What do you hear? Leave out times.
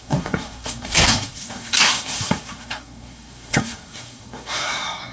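A run of short knocks and thumps in a small room, as a door or furniture is handled and people move about.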